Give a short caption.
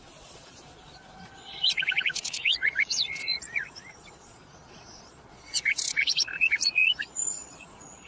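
Common nightingale singing.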